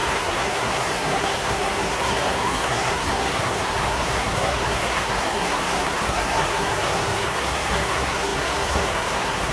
Irrigation waterway, The sound of water, Streams waterway, Very hot weather
Zoom H2n MS+ XY
Taitung County, Taiwan